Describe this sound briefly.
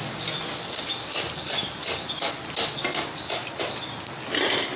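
Steel skimmer clinking and tapping against the rim of a kadhai and a steel plate, many light irregular clicks with a couple of longer scrapes, as fried pakoras are lifted out of the hot oil, drained and tipped onto the plate.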